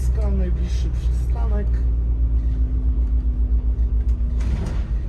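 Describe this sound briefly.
Autosan Sancity M12LF city bus pulling away, heard from the driver's seat.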